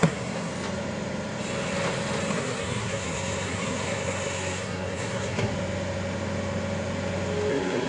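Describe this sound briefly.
2016 New Holland L220 skid steer's diesel engine running steadily, with a few light knocks.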